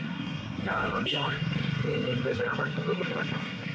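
A man speaking, with a motor vehicle's engine running under the voice as a low steady drone.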